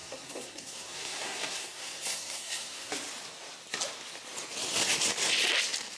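Rustling and light knocks of things being handled and moved about as someone rummages below a table, growing louder and busier about four and a half seconds in.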